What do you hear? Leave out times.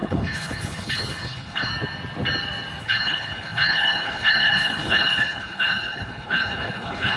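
New Jersey Transit train arriving. It opens with a short horn sound.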